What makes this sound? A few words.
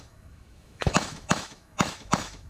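gunshot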